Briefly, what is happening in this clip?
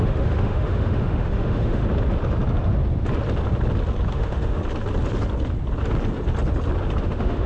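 Wind buffeting the microphone and tyres rumbling over a trail during a fast mountain-bike descent: a loud, dense, steady roar.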